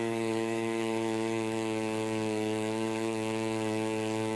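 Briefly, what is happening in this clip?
RCGF 26cc two-stroke gasoline engine of an RC Pitts Special biplane running on the ground with its propeller spinning, being warmed up before flight.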